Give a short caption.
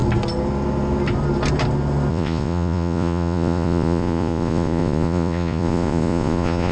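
Mini excavator's diesel engine running steadily while its hydraulics work the boom and bucket, the pitch and load shifting several times as the bucket digs the trench. Scattered sharp knocks of the bucket and linkage against soil and stones.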